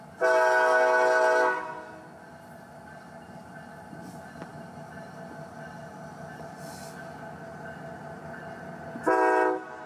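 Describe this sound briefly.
Florida East Coast Railway diesel locomotive's air horn sounding for a grade crossing.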